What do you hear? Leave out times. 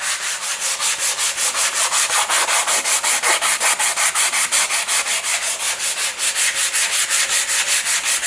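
Coarse P80 sandpaper rubbed by hand back and forth along a wooden hammer handle in quick, even strokes.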